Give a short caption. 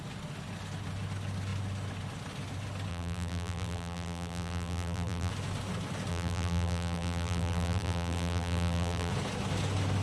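Kubota DC-70 rice combine harvester running while it cuts rice.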